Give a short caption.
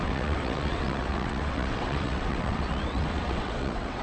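Class 166 diesel multiple unit pulling away, its diesel engines and wheels making a steady low rumble that slowly fades as the train draws off.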